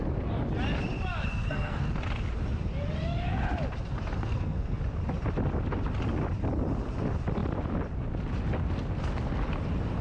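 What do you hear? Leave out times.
Wind rushing over a chest-mounted action camera's microphone as a mountain bike descends a dirt trail at race speed, with the bike rattling over the ground.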